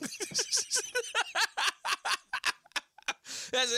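Two men laughing hard together in a run of quick bursts, ending in a higher, wavering laugh near the end.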